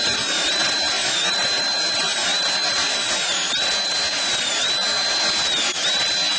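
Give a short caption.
High-speed dental handpiece running with a steady high whine as its bur cuts a model central incisor for a crown preparation.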